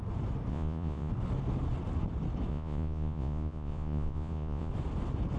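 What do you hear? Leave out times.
Wind buffeting on a hood-mounted camera's microphone as a 2014 Ford Mustang GT drives at a steady speed, over the low, steady running of its 5.0 V8 and road noise.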